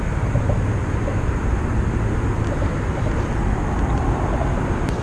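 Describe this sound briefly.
Steady low rumble of freeway traffic.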